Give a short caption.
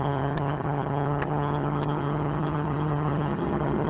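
Ferrari 430 Scuderia's 4.3-litre naturally aspirated V8 heard from inside the cabin, running at a steady drone with the revs slowly climbing.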